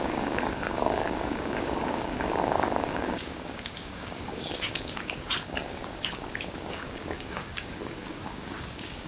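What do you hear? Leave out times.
Mother cat purring while being scratched on the head.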